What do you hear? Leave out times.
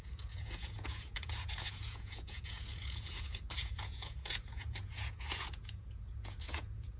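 Small craft scissors snipping around the edge of a paper cut-out: short snips in irregular clusters, over a steady low hum.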